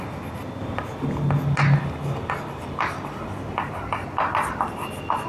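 Chalk tapping and scratching on a chalkboard as short words are written, faint and irregular, with a quicker run of sharp taps near the end.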